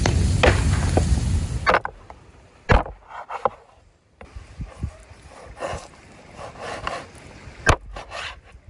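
A wood fire crackling with a steady rushing noise and a few sharp pops for about two and a half seconds. Then a heavy curved cleaver chopping through a rack of lamb on a wooden board: two loud chops about five seconds apart, with lighter knocks and the blade scraping the meat between them.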